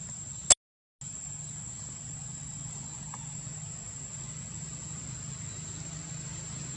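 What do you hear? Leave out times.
Insects droning on one steady high-pitched tone over a low steady rumble.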